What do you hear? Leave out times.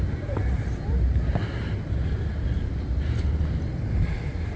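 Outdoor ambience led by a steady low rumble of wind on the microphone, with a few faint knocks.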